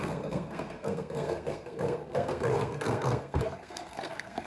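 A milk and dry-fruit drink being poured through a strainer, a continuous uneven liquid sound.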